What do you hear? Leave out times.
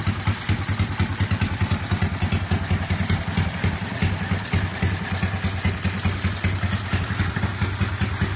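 Honda Wave S 125's single-cylinder four-stroke engine idling loudly through an aftermarket PMC conical exhaust pipe, with a steady, evenly pulsing beat and no revving.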